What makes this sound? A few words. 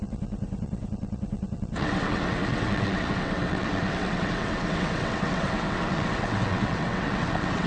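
camcorder noise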